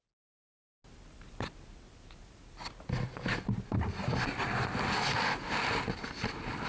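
Camera handling noise: a sharp click, then irregular clicks, knocks and rustling as the camera is picked up and moved about, with fabric brushing against its microphone.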